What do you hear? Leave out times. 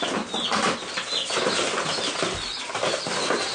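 Ducklings and chicks peeping in a brooder, over rustling and handling noises as the waterer and bucket are moved about.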